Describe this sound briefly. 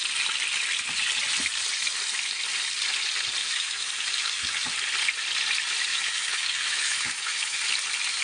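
Skin-on fish fillets sizzling steadily as they pan-fry in oil, with a few faint knocks of a utensil against the pan.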